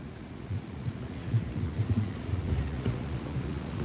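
Microphone handling noise: irregular low rumbling and rustling as a handheld microphone is passed to an audience member and gripped, louder through the middle.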